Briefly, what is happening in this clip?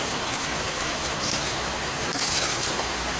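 Bundle of thin dry twigs being handled and pressed around a wooden broom handle, giving scattered crisp crackles and snaps.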